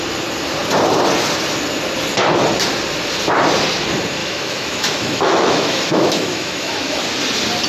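Roof sheet roll forming machine running with a steady hum while steel sheet feeds through its forming rollers, broken by about six sharp metallic clanks at uneven intervals, each with a short ring.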